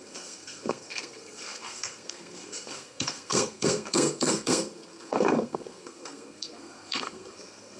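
Small hammer tapping a nail into a plastic bottle cap: five quick sharp strikes, a bit over three a second, then a short scrape.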